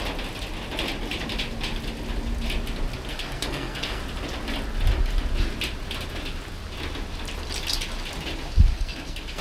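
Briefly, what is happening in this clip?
Light rain pattering as a steady stream of small clicks.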